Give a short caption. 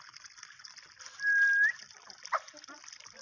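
Water trickling steadily from a pipe into a pit.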